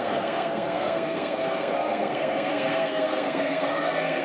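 Formula One tunnel-hull racing powerboats' outboard engines running flat out together, a loud, steady, multi-toned drone that holds without a break.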